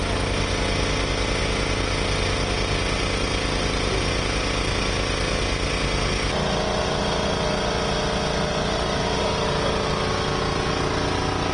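Boat engine running steadily, heard from on board, with a rapid even beat. Its tone shifts slightly about six and a half seconds in.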